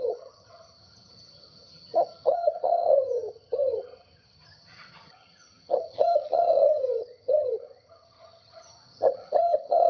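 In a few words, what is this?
dove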